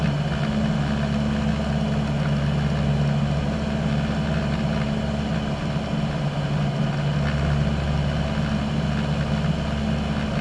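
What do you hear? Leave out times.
Single-engine light aircraft's piston engine and propeller running steadily in cruise, a constant deep drone heard inside the cabin.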